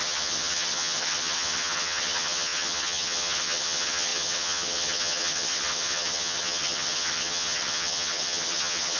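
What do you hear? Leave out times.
Hailstorm: small hailstones falling steadily and striking grass, a flagstone path and foliage, a dense, continuous hiss of countless tiny impacts.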